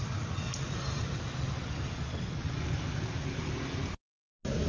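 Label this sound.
background noise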